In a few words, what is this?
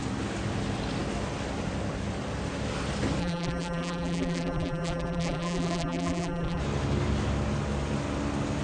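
boat engine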